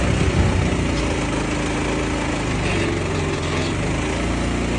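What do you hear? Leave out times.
Engine of a hydraulic log loader running steadily, its hum shifting in pitch as the hydraulics take load while the grapple boom swings and lifts logs.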